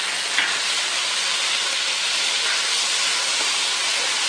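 Fish sauce sizzling in hot oil in a wok with frying garlic and red chili: a steady, loud hiss, with one brief click about half a second in.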